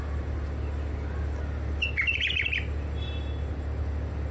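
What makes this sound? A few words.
bulbul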